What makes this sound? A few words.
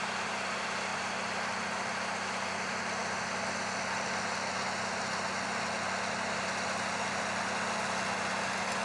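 tractor engine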